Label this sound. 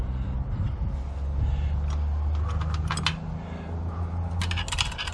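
hand tools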